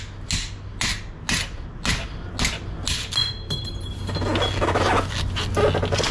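Hand tools working on metal: sharp metallic taps about twice a second, seven in all, then a short high squeal and a stretch of scraping and rattling.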